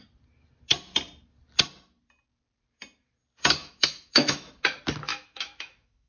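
Hammer striking a steel drift punch set in the eye of a Plumb hatchet head, driving out the old wooden handle: sharp metal taps, a few spaced out at first, then a quicker run of about eight a little past the middle.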